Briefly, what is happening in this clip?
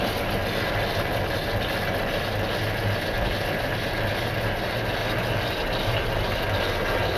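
Drummond round-bed lathe running steadily under its belt drive: a continuous mechanical hum and whir from the spinning spindle, belt and pulleys.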